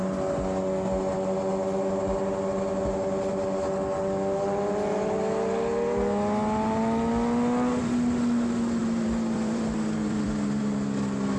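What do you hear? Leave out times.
Sport bike's engine running at a steady cruise with an even drone.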